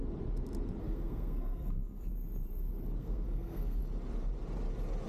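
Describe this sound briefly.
Wind rumbling on an action camera's built-in microphone while cycling, mixed with road traffic noise.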